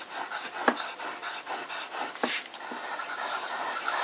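Cross Apogee fountain pen nib scratching across paper in quick back-and-forth zigzag strokes, with two soft ticks along the way. The nib has just been tuned to write wetter and still gives a slight feedback on the paper.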